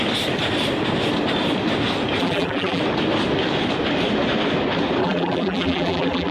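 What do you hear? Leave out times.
Steam-hauled passenger train passing close by, its carriage wheels clicking in a fast, even rhythm over the rail joints.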